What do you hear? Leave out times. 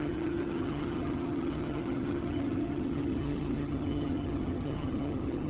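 Heavy diesel engine running steadily while a vehicle's reversing alarm beeps over and over at an even pace.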